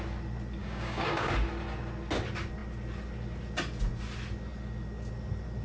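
A few knocks and clunks of kitchen handling at the stove and oven, the loudest about one and a half seconds in, with smaller ones a second and two seconds later.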